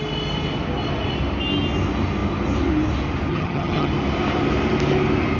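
Steady low background rumble, like a running engine or traffic, growing a little louder after the first second.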